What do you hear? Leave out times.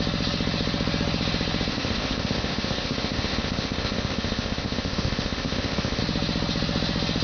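Stationary single-cylinder diesel engine running steadily and driving a bench circular-saw blade, which whines as it rips a coconut-wood log into a beam.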